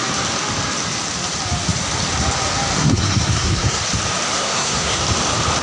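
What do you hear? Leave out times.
Heavy rain pouring down in strong, gusting wind.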